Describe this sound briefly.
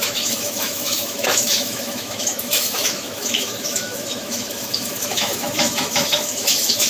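Pieces of battered fish frying in oil in a frying pan that is running too hot: a steady sizzle with frequent crackles and spits.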